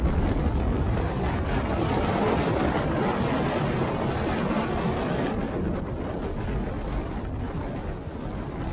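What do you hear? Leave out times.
Steady wind buffeting the microphone of a camera held out the side window of a moving Jeep Wrangler, with a heavy low rumble of the vehicle on the road underneath.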